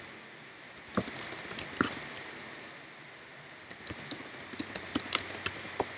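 Typing on a computer keyboard: two runs of quick key clicks, the first starting about a second in, the second from about four seconds in until near the end.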